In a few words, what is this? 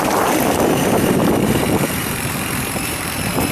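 wind noise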